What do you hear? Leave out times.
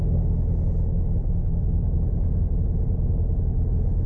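Scania R450's 13-litre straight-six diesel running at low revs as the lorry rolls slowly, heard from inside the cab as a steady low drone.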